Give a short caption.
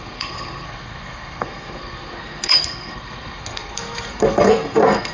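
Metal spoon clinking and scraping against bowls as melted chocolate is scraped out and stirred into whipped cream.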